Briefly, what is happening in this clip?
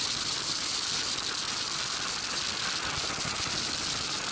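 Skydiving freefall wind buffeting a helmet-mounted camera's microphone: a steady, loud rush of noise.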